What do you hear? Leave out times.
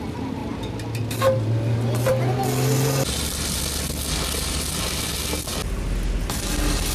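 Stick (shielded metal arc) welding on a cracked steel trailer axle.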